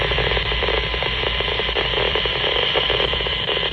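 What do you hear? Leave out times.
Steady static hiss from the speaker of a small radio-flashlight combo, tuned to the weather band before a station comes in clearly.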